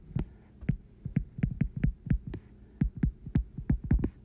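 Stylus tip clicking against a tablet's glass screen while handwriting words: an irregular run of sharp taps, several per second.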